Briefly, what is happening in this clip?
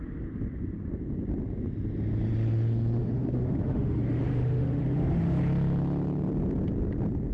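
Several motorcycles riding past one after another, each engine note rising and falling as it passes, over a steady low rumble.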